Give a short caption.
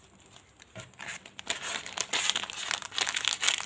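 Small red sticker packets being crinkled and torn open by hand.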